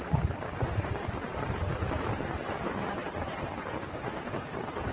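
Wind buffeting the microphone in uneven low gusts, under a steady high-pitched hiss.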